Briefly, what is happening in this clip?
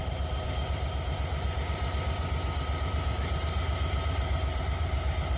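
Norfolk Southern diesel-electric freight locomotive's engine running close by.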